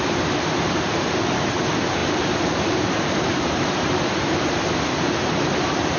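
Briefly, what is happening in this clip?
A small waterfall cascading over stepped rock ledges into a shallow creek, giving a steady, even rush of water.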